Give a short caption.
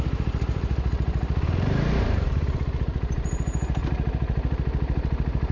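CFMOTO 250SR's single-cylinder engine dropping in revs as the motorcycle slows to a stop.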